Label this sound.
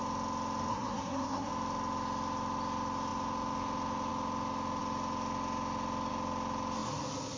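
machinery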